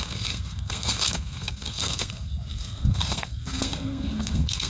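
Hands pulling apart and rummaging through dry plant debris and soil, an uneven run of crackles, rustles and tearing.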